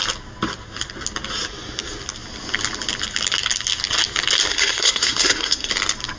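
A small plastic bag crinkling as it is handled, with the small plastic pieces inside clicking and rattling against each other. It is a quiet, irregular run of light rustles and clicks that is busiest in the middle.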